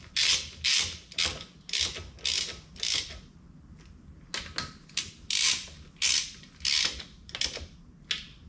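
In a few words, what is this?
ratchet wrench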